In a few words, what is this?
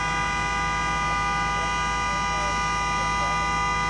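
car horn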